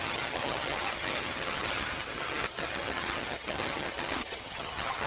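Heavy rain and fast-flowing floodwater, a steady loud rushing hiss.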